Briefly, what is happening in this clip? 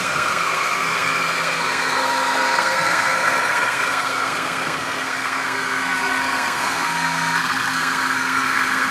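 HO scale model trains running: a steady whir of the locomotive motors and wheels rolling on the track, with a whine that wavers slightly in pitch.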